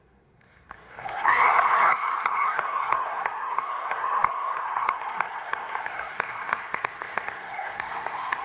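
Audience applause breaking out about half a second in after a brief hush, with high whoops and cheers over it at first. The clapping then carries on steadily, with a few more whoops near the end.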